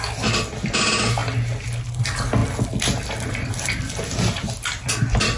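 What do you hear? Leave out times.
Wet chewing and lip-smacking from eating saucy barbecue pork ribs.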